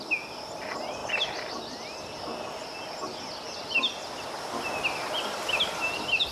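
Outdoor tropical bush ambience: a steady high-pitched insect drone with short bird chirps and whistles repeating throughout, over a background hiss. A low rumble comes in near the end.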